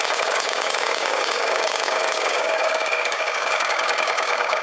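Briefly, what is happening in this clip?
Clinton GEM 2½ hp stationary engine running steadily.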